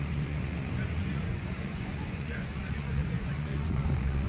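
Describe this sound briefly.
Propeller aircraft engines droning steadily overhead.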